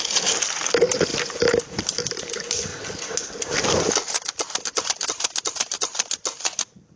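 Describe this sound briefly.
Airsoft guns firing in full-auto strings, heard as dense runs of sharp clicks, as two sides trade fire. Dry leaves and twigs crackle on the forest floor.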